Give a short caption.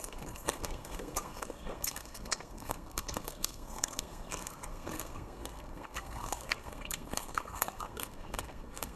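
A person biting into and chewing green cube-shaped food with a crisp crunch: a dense, continuous run of crackles and crunches.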